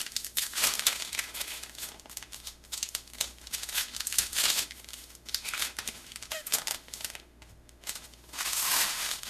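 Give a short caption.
Foil trading-card pack wrappers crinkling and tearing in irregular bursts as packs are ripped open and the cards handled.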